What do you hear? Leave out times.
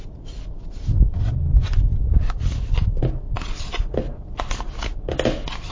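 Plastic yogurt pouch crinkling and crackling in gloved hands as it is squeezed out into a plastic mixing bowl.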